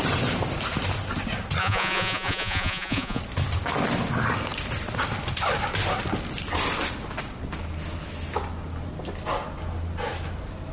Athens, Greece-Velvendou - Afrodite looking for cats in the middleof the night...!!
Recorded with a Roland R-05.
Without an external micro.
Athina, Greece, 22 January